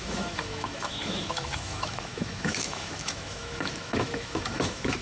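Giant panda biting and chewing bamboo stalks: irregular sharp cracks and crunches of splitting bamboo, the loudest around three and a half and four and a half seconds in.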